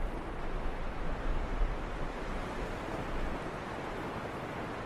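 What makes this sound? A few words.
ocean waves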